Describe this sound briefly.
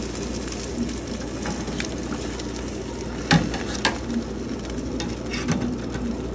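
Hot breaded chicken thighs sizzling on an air fryer oven's wire rack, a steady hiss.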